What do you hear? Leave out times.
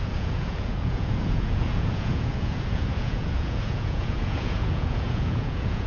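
Wind buffeting the microphone over a steady wash of waves and surf at an ocean inlet, with no clear engine note.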